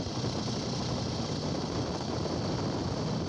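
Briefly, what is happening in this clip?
Motorcycle engine of a tricycle (motorcycle with sidecar) running on the road, heard from inside the sidecar.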